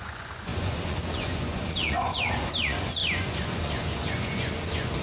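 Small birds calling, a quick run of short whistled notes that slide down in pitch, several each second, over a steady low background rumble that comes up about a second in.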